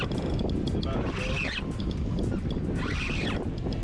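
Steady wind rumble on the microphone and boat noise on the open sea, with faint voices twice.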